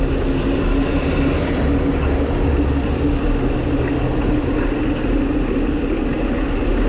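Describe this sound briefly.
Steady rumble of wind and rolling-tyre noise on a camera riding along on a moving bicycle.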